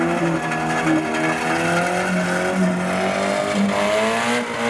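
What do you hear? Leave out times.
Engines of wrecked demolition-derby cars revving up and falling back again and again as they push and ram each other, with occasional knocks of metal on metal.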